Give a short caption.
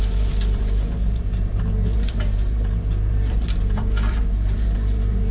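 Excavator's diesel engine running steadily under load, heard from inside the cab.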